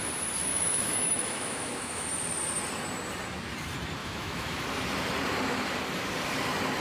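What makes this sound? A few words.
freight train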